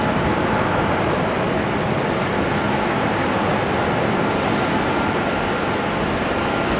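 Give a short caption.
Boeing 787-9 jet engines running with a steady rushing noise and a faint steady whine as the airliner rolls on the runway for takeoff.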